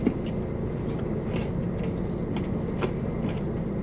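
Steady low hum inside a parked car's cabin, with faint scattered light clicks and a couple of slightly sharper ticks, about a third of a second in and about three seconds in.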